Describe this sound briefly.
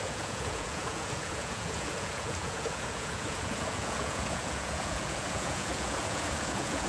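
Forest stream rushing down a narrow channel cut in layered rock, tumbling over small cascades: a steady rush of water that grows gradually louder.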